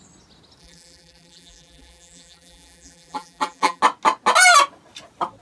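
A hen clucking: quiet at first, then from about halfway a run of short clucks, with one louder, longer call that rises and falls in pitch just before the end.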